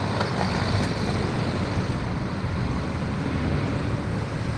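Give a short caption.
A stream of motorcycles riding past one after another, their engines overlapping in a continuous drone. The engine notes rise and fall as each bike accelerates through the junction.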